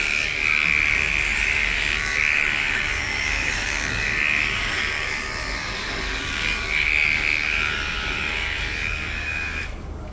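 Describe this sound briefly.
Cordless electric hair clipper buzzing steadily as it trims beard stubble on the neck and jaw, its tone wavering slightly in loudness as the blade moves over the skin.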